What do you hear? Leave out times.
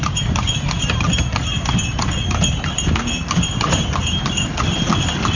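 Horse's hooves clip-clopping steadily on brick paving as it pulls a cart, over a low rumbling.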